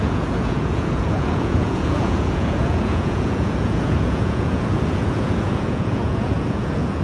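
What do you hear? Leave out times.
Sea surf washing steadily against rocks, with wind on the microphone.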